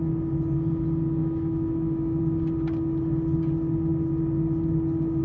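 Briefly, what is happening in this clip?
Steady drone of a parked airliner heard from inside the cabin, with a constant mid-pitched tone over a low hum.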